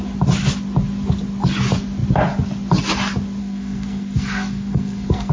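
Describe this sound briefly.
Hands kneading soft pizza dough in a large ceramic bowl: irregular soft slaps, squishes and light knocks against the bowl.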